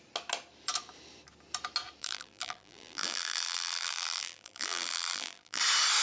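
Air impact wrench run in three short bursts, each about a second or less, turned down really low so it snugs the up-pipe bolts without stripping them, and mostly heard as a rush of air. A few light clicks come before the first burst.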